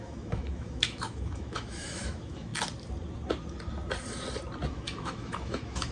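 Close-miked chewing and biting, with sharp crisp crunches from bites of a raw cucumber slice and wet mouth clicks between them.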